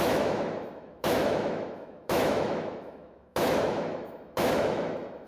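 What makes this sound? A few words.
gunshot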